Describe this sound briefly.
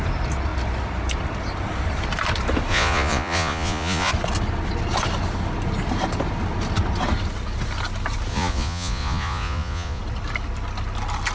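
Waterfowl calling outside the car.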